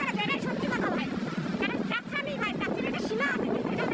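A person's voice talking over steady low background noise.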